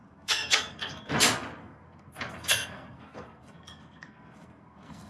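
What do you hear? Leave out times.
A cat batting at a feather teaser toy on the plastic floor of a wire crate.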